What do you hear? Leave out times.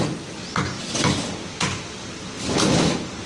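Cleaver chopping chicken pieces on a wooden stump chopping block: a long series of sharp knocks at an irregular pace, closer together in places, over a steady background hum.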